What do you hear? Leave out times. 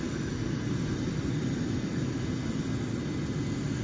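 Small turbine helicopter idling on its pad with the rotor turning.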